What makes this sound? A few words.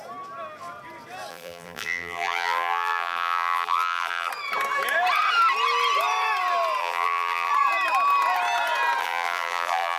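baseball bat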